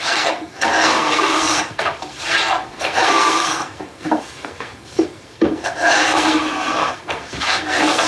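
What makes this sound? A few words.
hand plane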